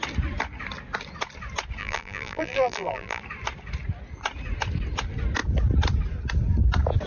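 Sharp hand claps repeated at uneven spacing, about two a second, in front of the stone staircase of El Castillo pyramid at Chichen Itza. Each clap is thrown back off the steps as a chirp echo.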